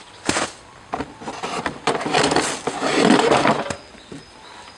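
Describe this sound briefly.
Sharp knocks and clicks against a wooden carrying box as a chainsaw is handled at it, with a stretch of scraping and clothing rustle early on.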